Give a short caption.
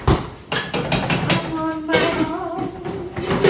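A voice singing two long, wavering notes.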